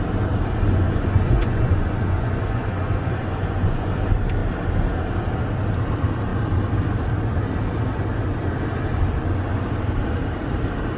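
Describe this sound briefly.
Road noise inside a moving car: a steady low rumble of engine and tyres heard from the cabin.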